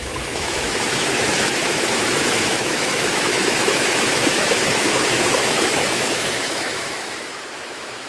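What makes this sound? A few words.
water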